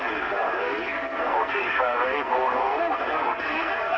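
A CB radio receiving another station: a narrow, distorted voice over steady static, keyed up with a click just before and running without a break. The words are unclear, with the pitch wobbling strongly about halfway through.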